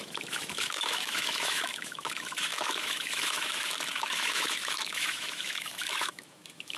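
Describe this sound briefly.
Wet, gritty concrete crumbling in the hands and showering into a bucket of water: a steady patter and splash of falling grit with small crackles as lumps break.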